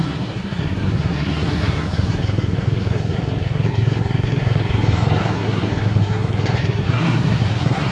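Small motorcycle engine running steadily, close to the microphone, with a fast even pulsing.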